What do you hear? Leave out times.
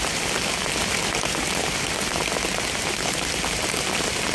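Steady rain falling, a dense hiss of countless individual drops ticking.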